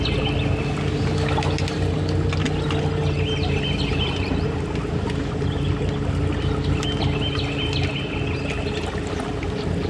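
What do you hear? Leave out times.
Aluminum jon boat on a river: a steady low hum with water sounds against the hull, and a few sharp knocks as a landed brown trout is handled in the boat.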